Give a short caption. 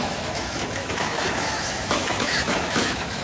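Tamiya mini 4WD cars racing on a plastic track: a steady whirring with rapid clattering as the cars run along the lane walls.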